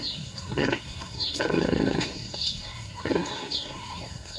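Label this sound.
pig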